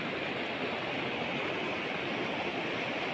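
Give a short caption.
Floodwater rushing in a steady, unbroken rush of water noise.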